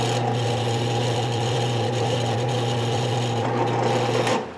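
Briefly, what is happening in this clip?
Drill press running steadily while boring a quarter-inch hole into the belly of a small wooden lure body.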